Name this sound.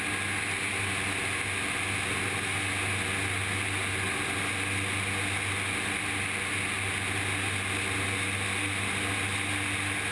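aircraft engine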